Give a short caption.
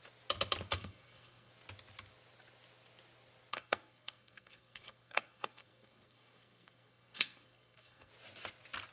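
Plastic bottom cover of an MSI GP73 Leopard laptop being pried off.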